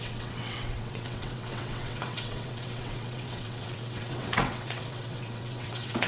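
Skin-on salmon fillets searing skin-side down in olive oil in a pan over medium-high heat, giving a steady sizzle as the skin crisps. A low steady hum runs underneath, with a few faint knocks in the second half.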